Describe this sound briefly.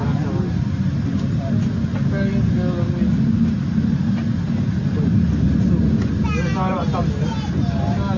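Steady low rumble of a passenger train running on the tracks, heard from inside the carriage.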